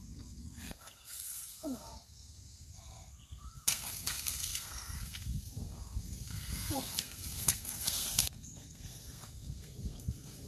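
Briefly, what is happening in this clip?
Rustling and trampling through tall grass.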